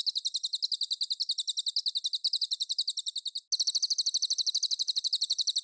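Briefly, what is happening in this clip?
Songbird master call: a very rapid, high-pitched string of repeated chirps, like rapid fire.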